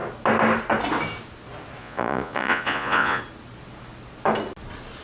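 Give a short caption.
Small porcelain plates clinking as they are lifted off a stack on a tea tray and set down on a table.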